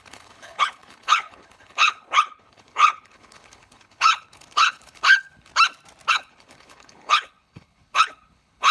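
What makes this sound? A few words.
dog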